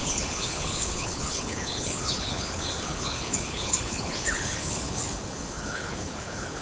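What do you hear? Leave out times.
Jungle ambience.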